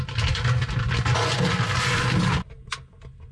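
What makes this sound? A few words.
firelog wrapper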